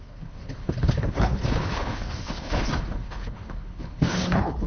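Plastic trash bags and cardboard boxes rustling, crinkling and scraping as they are pushed and lifted around in a dumpster, with irregular knocks. A louder crackling burst comes about four seconds in.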